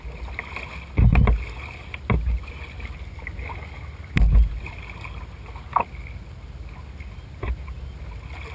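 Hollow knocks and thumps on a plastic kayak hull, picked up through the deck-mounted camera: about five separate knocks, the loudest near the start and about halfway, over a faint steady hiss of water and air.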